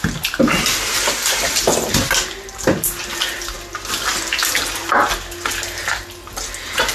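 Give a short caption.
Hands squishing and kneading a wet yogurt-and-oil marinade into lamb shanks and vegetables in a metal roasting tray: soft, irregular wet squelches with occasional sharper knocks.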